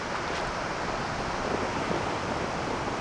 slowly approaching the ocean. beach is filled with rather big rocks. while the waves retract, rocks bounce off each other making a tense, meaty, crunchy sound similar to cracking ice. at the end i went up to close and got washed off my feet by an unexpectedly big wave
Portugal, 8 May 2015